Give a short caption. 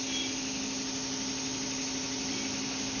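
CNC slot-mortising machine cutting a slot in a wooden block with its spindle-driven router bit.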